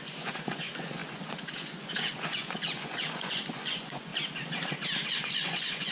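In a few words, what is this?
fishing lure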